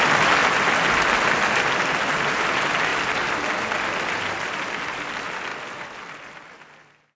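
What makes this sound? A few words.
applause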